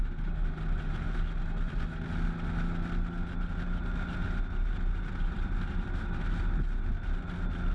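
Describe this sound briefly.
Motorcycle engine running at road speed, heard from a camera mounted on the moving bike, with heavy wind rumble on the microphone.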